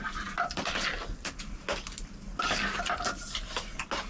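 Metal dishes and utensils clinking and knocking together in quick, irregular strikes, some with a brief ring.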